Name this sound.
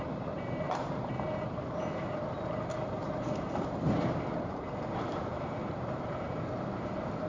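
reversing alarm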